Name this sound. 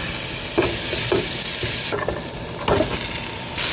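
frying pan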